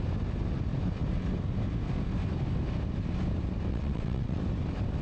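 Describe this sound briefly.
Motorcycle riding at steady road speed, heard as a loud, even low rumble of wind buffeting the microphone mixed with engine and tyre noise, with no distinct engine note or shifts standing out.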